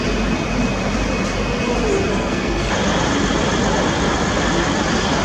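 PLK DP-560.00 rail diagnostic vehicle running slowly through the station: a steady rumble of engine and wheels on the track. Just before the end a loud hiss starts suddenly.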